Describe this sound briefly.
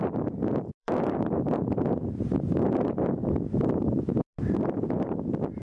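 Wind buffeting the microphone.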